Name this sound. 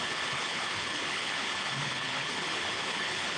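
room tone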